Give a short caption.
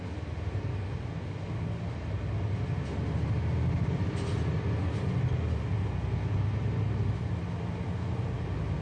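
Inside a transit bus.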